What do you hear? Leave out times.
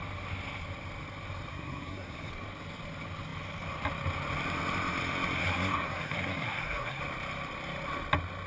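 Honda CRF dirt bike engine running steadily at moderate revs while riding over rock, with wind on the helmet-mounted microphone.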